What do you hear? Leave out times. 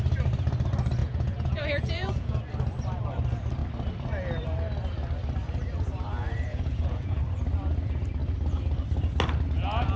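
Voices shouting and calling out in short bursts around a baseball field, over a steady low rumble.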